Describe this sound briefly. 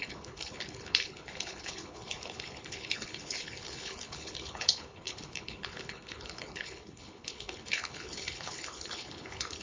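Wet hands working a soap sliver into a lather.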